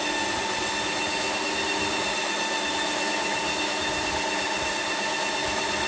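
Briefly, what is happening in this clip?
Ninja Creami ice cream maker's motor spinning its blade down through a frozen pint on the sorbet program: a steady high whine over a low rumble.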